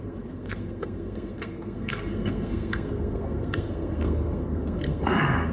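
A person chewing food close to the microphone, with scattered crisp clicks of crunching, and a short louder noise about five seconds in.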